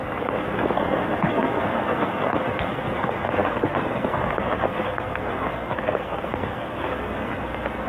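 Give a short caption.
Horses and a man walking through grass and brush: scattered irregular clicks and crackles over a steady hiss and a faint hum from an old film soundtrack.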